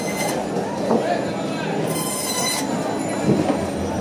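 Electric band saw running steadily while cutting silver carp into steaks, its blade giving a shrill high squeal twice, near the start and again about halfway through, as the fish is pushed through.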